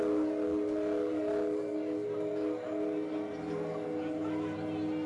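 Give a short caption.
A live band's electric guitars and keyboard holding a steady droning chord of several sustained tones.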